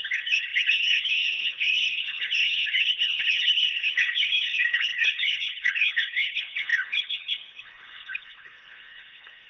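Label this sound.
animal calls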